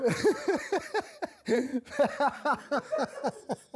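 A man laughing hard: a long run of rapid 'ha' pulses, about four a second, each falling in pitch.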